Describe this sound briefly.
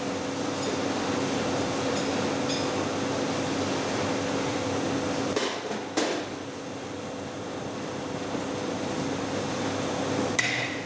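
Universal testing machine running with a steady hum while pulling a rebar joined by a mechanical coupler in tension.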